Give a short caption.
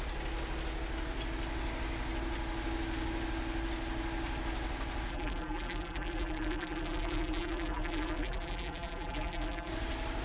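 Erkunt tractor's diesel engine running steadily under load, heard from inside the cab, as it pulls a harrow through soft, wet soil. Its note shifts slightly a few times.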